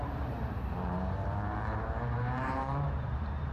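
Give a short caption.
A road vehicle's engine accelerating past, its pitch rising in about three steps as it shifts up through the gears, over a steady traffic rumble.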